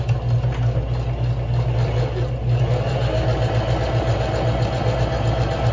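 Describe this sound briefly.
Sewing machine stitching a seam: the motor runs steadily under a rapid patter of needle strokes.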